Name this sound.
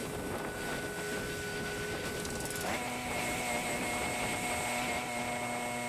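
crane engine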